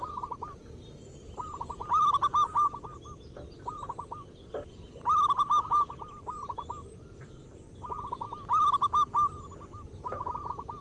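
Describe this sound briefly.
Zebra doves singing.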